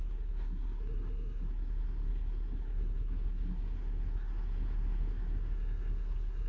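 Diesel bus engine idling: a steady, loud low rumble.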